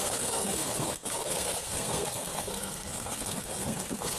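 Pond water splashing and churning as a dense mass of fish thrashes inside a seine net drawn tight in the shallows. There are voices or cooing sounds in the background.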